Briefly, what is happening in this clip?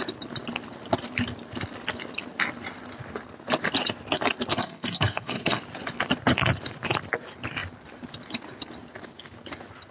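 Carrera Hellcat mountain bike rattling and jangling over a rough cross-country trail: a constant irregular clatter.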